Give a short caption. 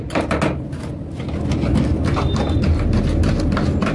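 Two metal spatulas rapidly chopping and scraping on a steel ice-cream cold plate, a fast clatter of taps as candy toppings are chopped into the frozen base.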